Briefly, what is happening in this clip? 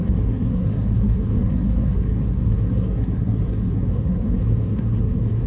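Peterbilt 389 semi truck's diesel engine running steadily under way, a low drone with small shifts in pitch.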